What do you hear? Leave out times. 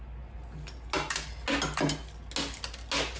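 Ice being handled against a glass flask: groups of sharp clinks and knocks.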